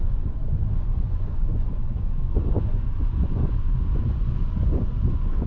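Wind buffeting the microphone: a heavy, steady low rumble with gusty swells.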